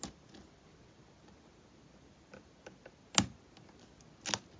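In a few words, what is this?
lock pick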